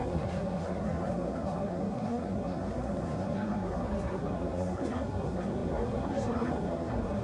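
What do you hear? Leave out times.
Steady hum inside an SMRT C151 train car, holding several constant tones throughout, with passengers talking in the background.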